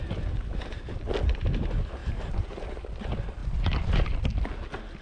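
Kross Esker 6.0 gravel bike riding over a bumpy grass track: a steady low rumble with irregular knocks and rattles as the bike jolts over the bumps.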